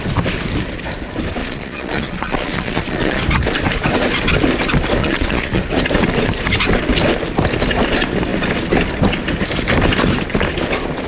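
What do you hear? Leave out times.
Mountain bike riding over a rough dirt trail: a dense rumble of tyres on dirt with frequent, irregular knocks and rattles from the bike.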